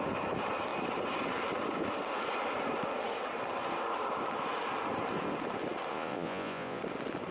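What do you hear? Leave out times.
Airbus A320-family jet's two engines spooling up to take-off thrust.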